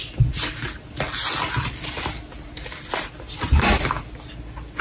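Light handling noise from a cardboard eyeshadow palette box being taken apart: a few faint clicks and rustles, with one sharper knock about three and a half seconds in.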